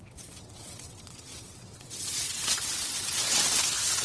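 Footsteps crunching through dry fallen leaves, starting about halfway through and louder from then on.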